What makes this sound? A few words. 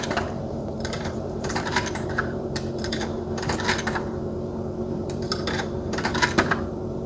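vending machine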